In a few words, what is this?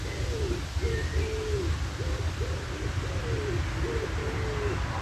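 bird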